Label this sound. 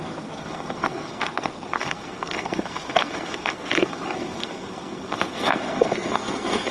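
knife on wood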